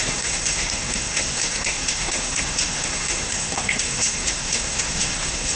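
Pebeo Fantasy Moon paint being mixed in its jar: a steady run of light clicks, about four a second.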